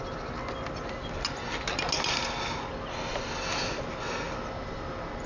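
Hand crimping tool and wire being worked: one sharp click about one and a half seconds in, followed by a few lighter clicks and soft rustling as a ring terminal and wire are handled.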